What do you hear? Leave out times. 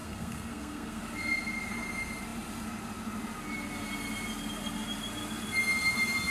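Red diesel multiple unit running in slowly, its diesel engine humming steadily.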